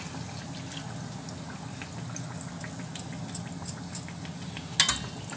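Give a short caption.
Dough rounds deep-frying in a small saucepan of hot oil, sizzling steadily.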